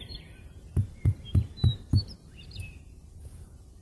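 A hand tapping on dry, sandy ground, five quick knocks about three a second starting about a second in, sounding the ground for a hollow spot. Faint bird chirps in the background.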